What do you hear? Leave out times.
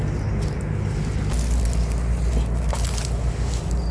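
Dry leaf litter rustling and crackling in scattered short bursts as a hand digs through it and pulls up a mushroom, over a steady low rumble.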